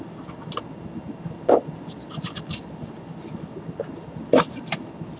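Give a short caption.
Trading cards and a small cardboard card box being handled on a table: soft scattered clicks and scratches, with a few sharper taps as they are set down.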